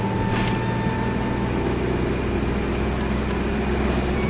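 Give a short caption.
Bus running along a road, heard from beside an open window.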